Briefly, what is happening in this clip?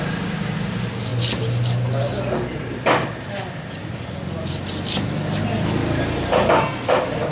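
Large knife chopping king fish into steaks on a wooden cutting block: scattered sharp knocks.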